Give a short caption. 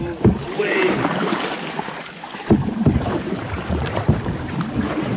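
Water splashing and sloshing around a kayak as it is spun round in a tight turn, with a few sharp knocks.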